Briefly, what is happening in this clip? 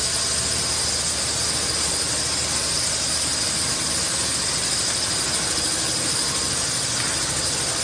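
Automatic inline piston filling and screw capping machine running on a lubricant-oil bottling line: a steady mechanical drone with a constant high whine and a low hum.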